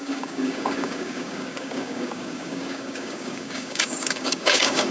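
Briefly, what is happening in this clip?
Hands unclipping plastic connectors and hoses on top of a car engine: light scattered ticks.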